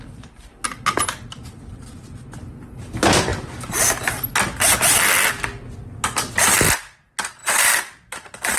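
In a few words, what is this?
cordless driver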